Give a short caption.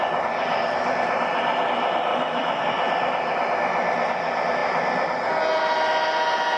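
MTH model train running on the layout track, heard from aboard: a steady rush of wheel and drive noise.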